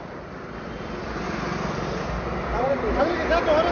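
Highway traffic passing close by: vehicle noise builds from about a second in, with a low engine rumble in the second half.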